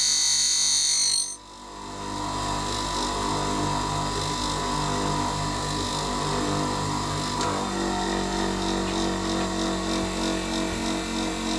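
Bench grinder running with a steady motor hum. A loud, high-pitched sound cuts off abruptly about one and a half seconds in, after which the hum continues and fades slightly near the end.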